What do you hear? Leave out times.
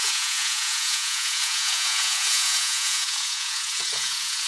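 Raw chicken pieces sizzling loudly in hot ghee with fried onions in a wok, a spatula turning them.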